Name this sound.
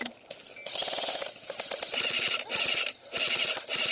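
airsoft gun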